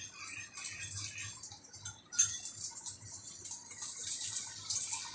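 Hot oil with garlic sizzling in a wok, a crackling sizzle that flares up about two and a half seconds in as thinned ketchup is poured into the oil.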